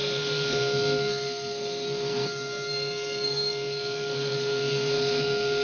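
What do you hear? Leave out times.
Table saw running with a steady blade note, with the louder noise of the blade cutting 2x4 stock over several passes.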